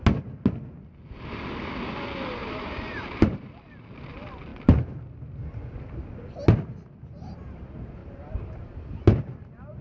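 Aerial firework shells bursting overhead: six sharp booms at uneven intervals. A loud steady hiss lasts about two seconds early in the run.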